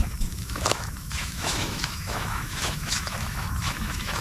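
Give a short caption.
Footsteps crunching on sand and dry leaf litter at an irregular walking pace.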